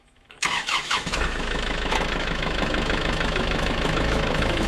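Kubota L4701 compact tractor's diesel engine running steadily with a deep hum. It comes in suddenly about half a second in, with a clattery first moment before it settles.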